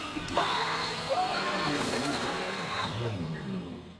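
Upright vacuum cleaner motor switching on with a quickly rising whine, running at a steady high pitch, then winding down about three seconds in. A voice cries out over it.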